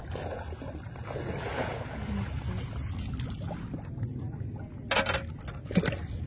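Water sloshing and splashing as a landing net full of catfish is scooped out of a keep net, with a few sharp, loud splashes in the second half.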